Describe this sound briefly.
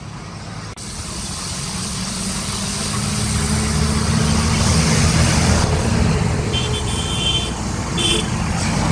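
A motor vehicle's engine running and growing louder over a rushing hiss.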